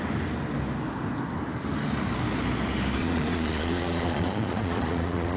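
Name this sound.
road traffic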